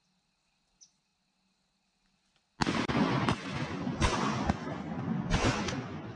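Sudden loud rustling of grass and clothing as a hunter rises from cover and swings up a shotgun, then three sharp shotgun shots about a second and a half apart, fired at a flock of ducks flying overhead.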